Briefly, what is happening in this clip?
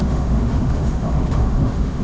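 Rain falling steadily, with drops ticking sharply on a nearby surface.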